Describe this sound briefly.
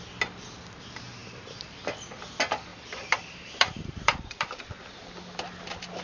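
Plastic spoon stirring flour into a thick batter in a steel bowl.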